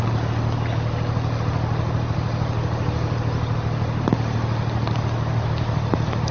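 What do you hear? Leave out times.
Inland cargo ship's diesel engine running at a steady low hum, with a few sharp single knocks.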